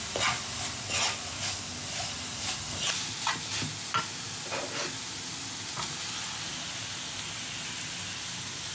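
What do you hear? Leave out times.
Crumbled tofu and egg sizzling faintly in a nonstick frying pan while a wooden spoon stirs, scrapes and taps against the pan.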